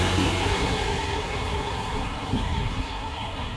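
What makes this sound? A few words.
train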